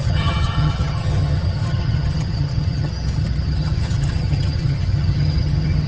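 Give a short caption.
Outdoor ambience: a steady high insect drone over a low rumble.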